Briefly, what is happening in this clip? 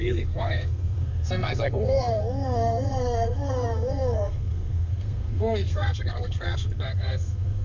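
Steady low drone of a compact pickup truck's engine and drivetrain, heard from inside the cab as it pulls away under way in a low gear.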